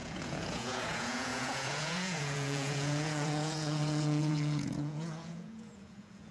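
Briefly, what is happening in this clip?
Rally cars passing at full throttle, three passes one after another, each engine revving up and dropping back with the gear changes.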